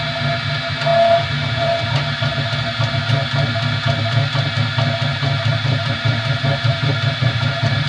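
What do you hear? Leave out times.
A 3D printer running a print: a steady hum with several held tones over it, unchanging.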